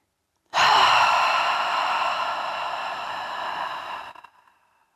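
A woman's deep breath let out through the mouth: one long, audible sigh that starts about a second in, is loudest at the start and fades out over about three and a half seconds.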